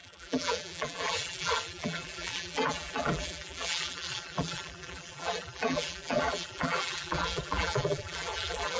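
Ground pork sizzling in hot oil in a frying pan while a wooden spatula stirs and scrapes it, breaking up the meat in quick, irregular strokes. It starts just under half a second in.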